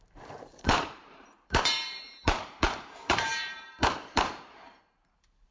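Seven handgun shots in an uneven string, starting about half a second in and ending about four seconds in. After two of them a steel target rings on with a metallic tone.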